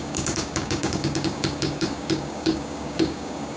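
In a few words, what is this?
slime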